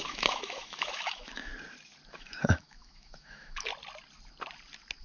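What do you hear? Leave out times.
Hooked smallmouth bass splashing and thrashing at the water's surface while it fights the line, in irregular bursts.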